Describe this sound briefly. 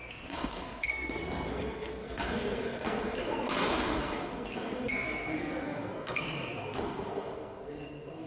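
Badminton play in an echoing sports hall: repeated sharp racket strikes on the shuttlecock and footfalls, with brief high squeaks of court shoes on the floor.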